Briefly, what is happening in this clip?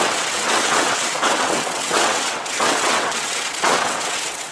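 Consumer fireworks going off close by: a multi-shot firework battery launching coloured shots from the ground, making a dense, unbroken run of cracks, bangs and crackling.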